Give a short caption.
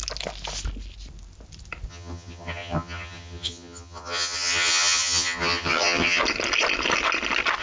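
Close-miked mouth sounds of someone chewing a large mouthful of food.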